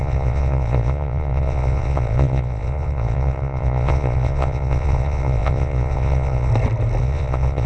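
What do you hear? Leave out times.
Bicycle tyres rolling over the deck boards of a wooden boardwalk: a steady low rumble with a constant patter of clicks as the wheels cross the board joints, carried up through a handlebar-mounted GoPro.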